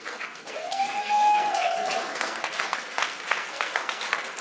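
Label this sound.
audience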